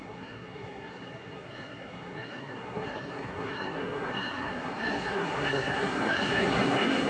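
Amtrak Siemens ACS-64 electric locomotive and its train rolling into the station, growing steadily louder as it comes closer, with a rumble and several steady whining tones that strengthen near the end.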